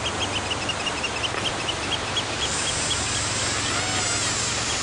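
Tropical shore ambience: a steady wash of surf with a bird calling in short, rapid repeated chirps, about four a second, that fade out toward the end. About two and a half seconds in, a high shimmering sound swells in over it.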